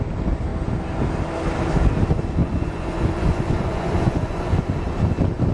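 Wind and road noise from a moving vehicle, with wind gusting unevenly against the microphone and a faint steady hum underneath.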